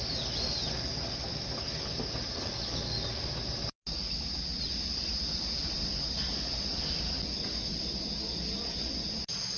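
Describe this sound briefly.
Steady, high-pitched drone of insects calling in the surrounding vegetation, over a low rumble of wind.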